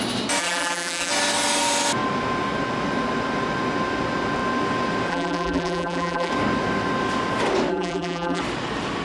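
Assembly-plant machinery running: a loud hiss for about a second and a half shortly after the start, then a steady high-pitched whine that stops about seven and a half seconds in, over constant shop-floor rumble.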